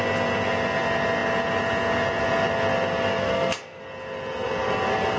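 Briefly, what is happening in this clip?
Steady industrial machinery noise from a running mesh belt heat-treatment furnace line: a loud, even wash with several steady humming tones.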